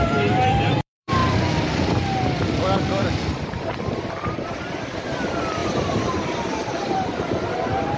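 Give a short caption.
A vehicle siren wailing.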